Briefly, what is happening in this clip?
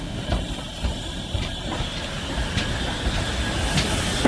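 GWR 5101 class 'Large Prairie' 2-6-2 tank locomotive No. 5199 drawing its train in, growing louder as it nears.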